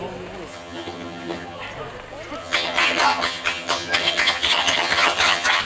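A few people clapping in quick, uneven claps, starting about halfway through.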